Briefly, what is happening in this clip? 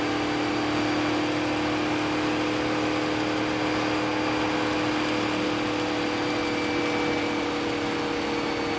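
Indy-style race car engine running hard at speed, heard from the cockpit, holding a near-steady pitch that drifts only slightly up and down, over a steady hiss.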